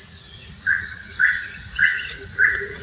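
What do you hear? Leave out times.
Forest ambience.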